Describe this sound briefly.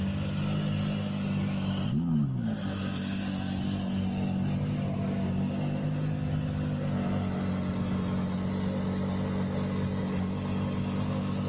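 A car engine running steadily at idle.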